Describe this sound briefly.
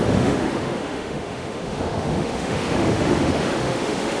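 Sea waves washing on a rocky shore, mixed with wind and wind noise on the microphone.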